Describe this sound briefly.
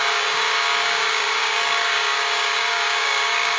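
Electric RC motor spinning a 3D-printed truggy drive train (printed gears, drive shafts and differential) at full throttle off the ground, a loud steady whine.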